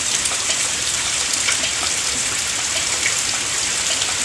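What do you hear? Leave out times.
Rain falling steadily, with scattered drops tapping close by.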